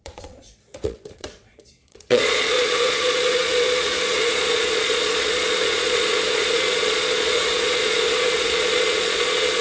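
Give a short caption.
A few clunks as the NutriBullet cup is fitted onto its base.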